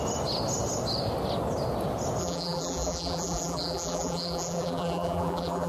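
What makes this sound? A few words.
birds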